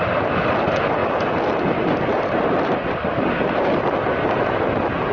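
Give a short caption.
Jet engines of an Airbus A320-family airliner at takeoff thrust. A steady roar carries a high whine as the aircraft starts its takeoff roll.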